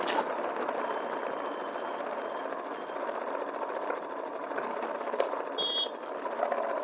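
Motorcycle running steadily on the road, its engine drone mixed with road and wind noise. A brief high-pitched beep sounds about five and a half seconds in, and a sharp click comes near the end.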